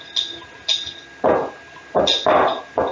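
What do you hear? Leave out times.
A large spoon stirring thick dough in a glass mixing bowl: irregular scrapes and clinks of the spoon against the glass, some ringing briefly.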